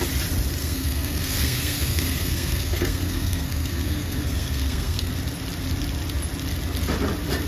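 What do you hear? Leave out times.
Potato and eggplant pieces sizzling as they fry in spiced oil in a nonstick pan, stirred with frequent scrapes and clicks of the utensil against the pan.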